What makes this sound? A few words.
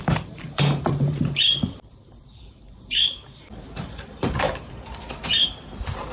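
guinea pig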